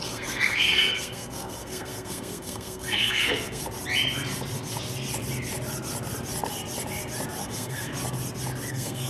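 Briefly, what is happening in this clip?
Garlic cloves being rubbed back and forth on a flat metal grater in a wooden bowl of water: a steady scraping rasp. Short bird chirps come now and then over it.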